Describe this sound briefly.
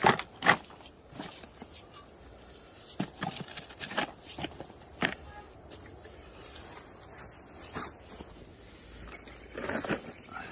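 Insects chirring in a steady high drone throughout, with irregular rustles, taps and knocks of camping gear being handled and packed into a cardboard box and a backpack.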